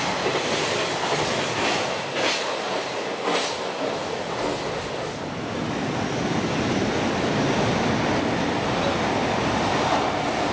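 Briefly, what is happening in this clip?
JR Freight container trains passing through a station at speed, the wheels clacking over the rail joints.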